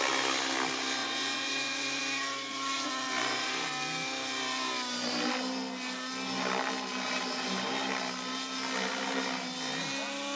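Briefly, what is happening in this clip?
T-Rex 700 radio-controlled helicopter in flight.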